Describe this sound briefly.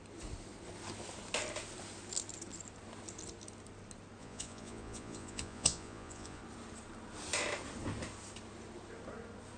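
A wristwatch and its packaging being handled: scattered light metallic clicks and small rattles.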